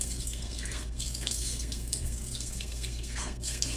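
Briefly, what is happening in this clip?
Water splashing and running as soap is rinsed off a face and neck by hand over a sink, in many small uneven splashes.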